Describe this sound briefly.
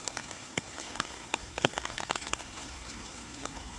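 Steady rain hiss.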